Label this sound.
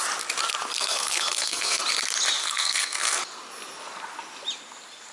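plastic packet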